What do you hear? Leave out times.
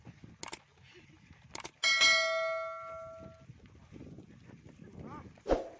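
Footsteps of several people running on a gravel track, with a few sharp knocks.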